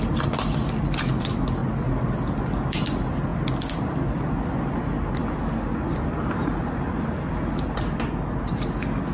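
A few short, sharp plastic clicks and crinkles as the screw cap is twisted off a fruit-smoothie squeeze pouch, the loudest about two and a half and three and a half seconds in, over a steady low hum.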